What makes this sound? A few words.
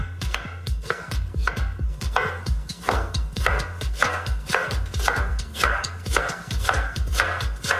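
knife chopping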